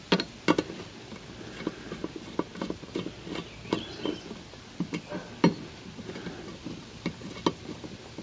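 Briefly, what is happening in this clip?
Irregular light clicks and clinks of metal hand tools and small loose parts being handled on a rusty cast-iron jointer base as it is taken apart.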